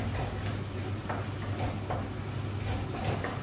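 Spatula stirring potato and capsicum sabzi in a pan on a gas hob: irregular light knocks and scrapes against the pan, a few each second, over a steady low hum.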